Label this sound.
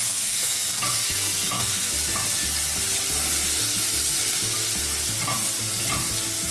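frying onions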